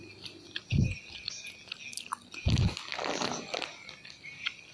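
Close-up eating sounds: a person chewing and crunching food. There are two heavier bites about a second in and just under three seconds in, the second the loudest, followed by crackly chewing and small wet clicks.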